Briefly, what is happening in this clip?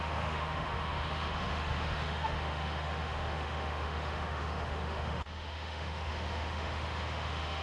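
Motor vehicle engine and road noise.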